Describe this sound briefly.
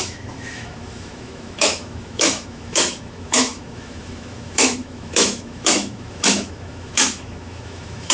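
Wall-mounted light switches, a master switch and three-way switches, being clicked on and off one after another: about eighteen sharp clicks at an uneven pace, over a faint low steady hum.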